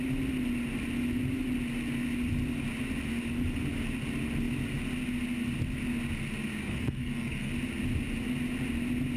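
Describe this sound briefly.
Mercury engines of a Motion Powerboats 43GT catamaran running hard and steady at high cruising speed, one loud drone that wavers slightly in pitch, over rushing wind and water.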